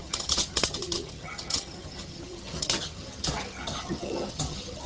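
A cluster of sharp clicks and knocks in the first second, then scattered clicks: firewood being shifted under a wok on an open wood fire, then a spatula stirring food in the wok.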